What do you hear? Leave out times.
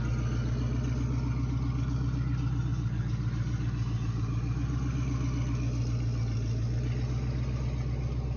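A Ford Mustang's engine idling, a loud, steady, deep exhaust rumble that holds even throughout.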